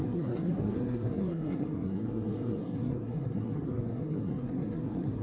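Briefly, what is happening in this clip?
Jet airliner cabin noise during the climb after takeoff: a steady low rumble and rush from the engines and airflow, heard through the fuselage.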